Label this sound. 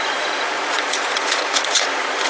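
sandpaper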